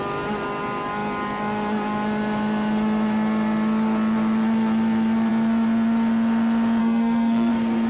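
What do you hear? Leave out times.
Peugeot 106 Group A rally car's four-cylinder engine heard from inside the cockpit, driven hard on a dirt road.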